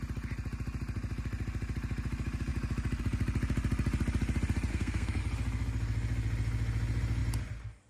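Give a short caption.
Kawasaki Ninja 250SL's single-cylinder engine running through a LeoVince carbon slip-on muffler.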